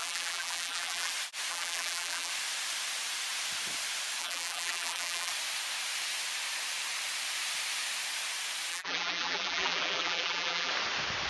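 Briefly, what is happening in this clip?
Snowmelt mountain waterfall rushing steadily.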